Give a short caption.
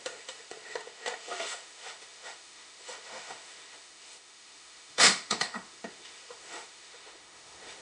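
Hand tools handled against a wooden box: scattered light scrapes and taps.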